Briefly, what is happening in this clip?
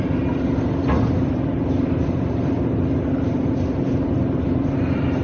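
A steady low hum with a constant droning tone over a low rumble, unchanging throughout.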